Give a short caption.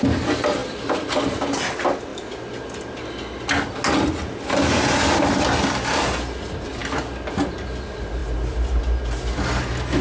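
Hands handling a plastic TV rear cabinet and fitting it over an open CRT television chassis: irregular clicks, knocks and rattles of plastic.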